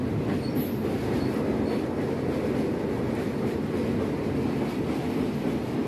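Freight train of open wagons rolling past at close range over a steel railway bridge: a loud, steady rumble of wheels on rail.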